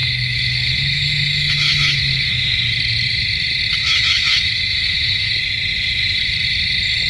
Quaker Bridge Road, NJ, USA - midnight in the pines
Tucked off of Quaker Bridge Road in the pine barrens of Wharton State Forest. Mostly hypnotic insect chatter and long-ranged traffic noise. A screech owl haunts late in the recording. One of many solo nights spent deep in the forest, simply listening. Fostex FR2-LE; AT3032)
11 July, 12:00